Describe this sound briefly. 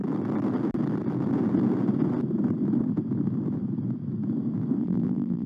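Strong wind buffeting the outdoor eagle-nest camera's microphone: a steady, loud, low rumble.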